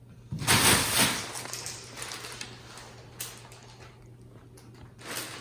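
Clear plastic bag crinkling and rustling as a Siamese cat climbs into it and paws at it: a loud burst about half a second in, then lighter crackling and two more rustles later, over a faint steady low hum.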